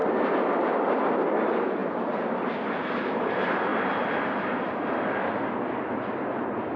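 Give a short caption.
Boeing 737-800's CFM56-7B jet engines at takeoff power during the takeoff run.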